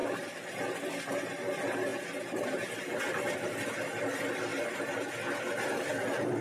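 Flexible rubber mould and its rigid outer shell being handled and pulled off a cast concrete sculpture: uneven rubbing and flapping noise, with one sharp knock about two and a half seconds in. About six seconds in, a steady pitched hum joins for about a second.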